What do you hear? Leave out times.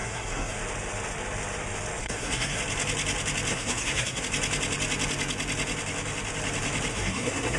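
Early-1950s Hercus metal lathe running, its electric motor turning an aluminium blank while it is cut.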